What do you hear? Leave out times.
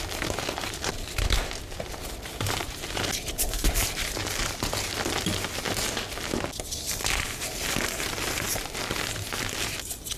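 Hands crushing and crumbling blocks of dyed gym chalk into powder: a continuous dry crunching and crumbling, with several sharp cracks as chunks snap apart.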